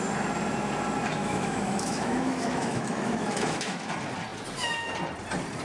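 Automated side-loader garbage truck running, its hydraulic arm whining as it lowers an emptied cart back to the curb. A brief high squeal comes about four and a half seconds in.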